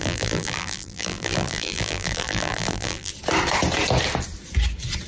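Oracle cards being handled on a table: a run of light, irregular clicks and flicks of card stock, fading out near the end.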